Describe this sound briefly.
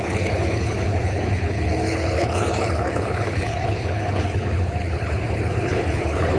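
A field of figure-8 race cars running together on a short oval track. Many engines sound at once in a loud, steady din, with single cars rising and falling in pitch as they accelerate and lift.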